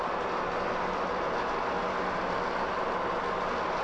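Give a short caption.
Värnamo horizontal milling machine running, a steady mechanical hum and rattle of its motor and gearing that starts suddenly and keeps an even level.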